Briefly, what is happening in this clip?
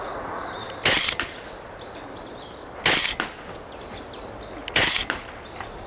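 Tokyo Marui MTR-16 G Edition gas blowback airsoft rifle firing.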